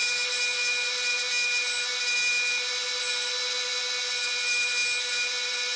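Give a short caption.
Electric motor spinning a buffing wheel, polishing a brass Primus stove tank.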